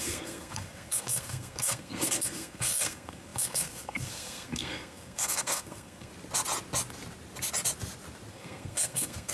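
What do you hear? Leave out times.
A pen writing on a notebook page: runs of short scratching strokes in quick bunches, with brief pauses between words.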